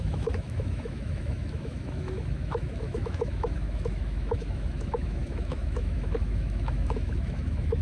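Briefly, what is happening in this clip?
Heavy rain on a flooded road, with a steady low rumble underneath.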